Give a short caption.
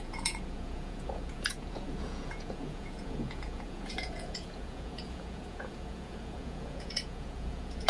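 Soft swallowing and mouth clicks while drinking from a glass.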